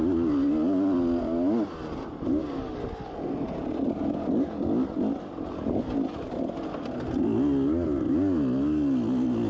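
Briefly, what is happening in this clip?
Enduro motorcycle engine under hard throttle, its pitch climbing and falling over and over as the rider works the throttle, with brief drops in loudness as he backs off.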